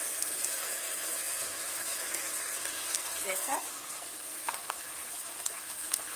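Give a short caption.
Hot water poured from a cup into a hot pan of rice fried in butter and oil, sizzling and bubbling as it hits.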